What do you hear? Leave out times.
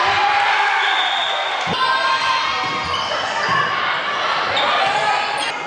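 Indoor volleyball rally on a hardwood gym court: the ball being struck again and again while players and spectators call out, echoing around the large hall.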